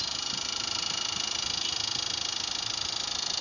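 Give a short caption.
Four-cylinder diesel engine of a Mahindra Xylo H4 idling steadily, heard with the bonnet open.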